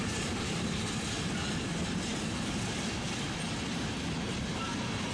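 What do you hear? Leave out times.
Freight train of covered hoppers and tank cars rolling steadily past, with the rumble of the cars and their wheels clacking over the rail joints.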